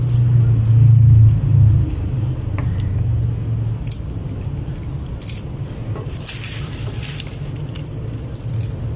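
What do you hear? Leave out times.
Small handling sounds of a plastic spoon dropping dollops of soft banana-yogurt paste onto butter paper.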